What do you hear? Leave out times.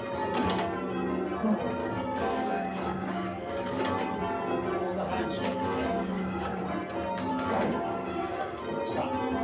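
A somewhat heavy ring of church tower bells being change rung: the bells strike one after another in a continuous, rapid, even pattern. They are heard from the ringing room directly beneath them.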